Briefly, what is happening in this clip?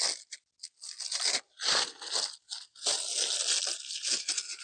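Foil ham wrapper and its netting crinkling and rustling in irregular bursts as a hand grips and turns the ham.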